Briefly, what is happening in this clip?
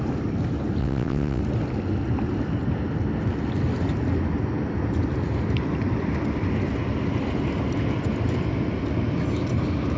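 Steady low rumble of wind on the microphone by open water, with the faint drone of a distant motorboat crossing the river.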